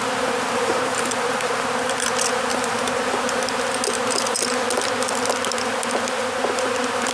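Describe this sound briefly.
Honey bees buzzing around an open hive, a steady hum.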